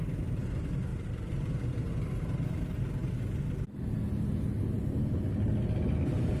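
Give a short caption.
Steady road-traffic and engine noise from moving through traffic, mostly a low rumble.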